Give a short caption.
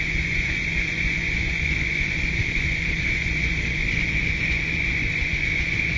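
Motorboat engine running steadily at speed, with the rush and hiss of water off the hull and wake.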